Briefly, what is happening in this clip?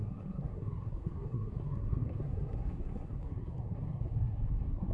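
Indian Challenger's 1768 cc liquid-cooled V-twin engine running at low speed on a dirt track, heard from the rider's seat, its note rising and falling with the throttle.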